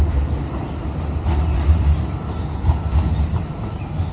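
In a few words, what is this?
light rail train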